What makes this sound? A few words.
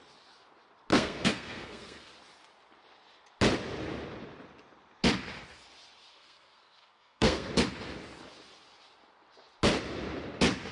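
fireworks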